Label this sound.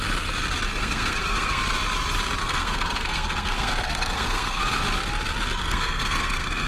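siren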